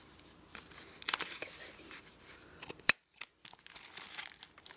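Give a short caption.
Toy packaging of paperboard and taped plastic crinkling and tearing as it is cut and pulled apart by hand and with scissors. Several sharp clicks stand out among the crinkling.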